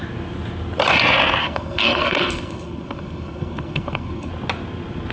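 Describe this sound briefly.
Scattered clicks and taps of a laptop's keyboard and touchpad being worked.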